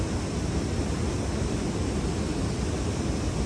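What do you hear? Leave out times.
Steady rushing of a fast mountain river: a loud, even water noise, heaviest in the low end, with no let-up.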